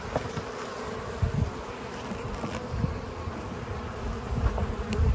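Honey bees buzzing from an open hive, a steady hum. Occasional low thumps and a few light clicks come from wooden frames and a hive tool being handled in the box.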